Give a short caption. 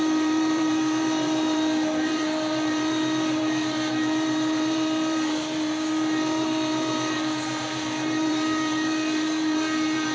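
Sawmill machinery running steadily: a Cleereman Lumber Pro thin-kerf band mill and its feed rollers, giving a constant motor hum and whine over a steady mechanical rush.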